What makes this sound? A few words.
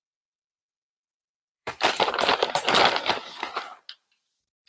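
plastic bag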